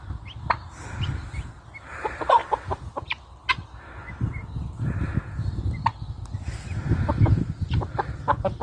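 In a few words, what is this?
chicken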